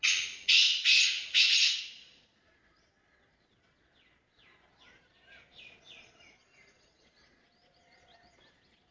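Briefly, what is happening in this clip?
Caged francolin (teetar) calling.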